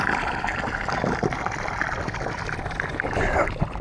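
Water pouring out of a Sun Dolphin kayak's drain plug hole in a steady stream and splashing onto grass. The hull is draining water it took on, which the owner suspects leaked in past a half-closed plug.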